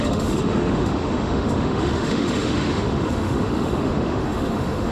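Steady wind rushing over the microphone, with sea water sloshing and lapping around a small boat.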